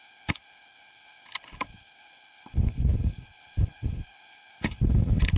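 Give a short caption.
Gusts of wind buffeting the microphone several times, over a steady faint high whine and scattered sharp clicks from a faulty microphone.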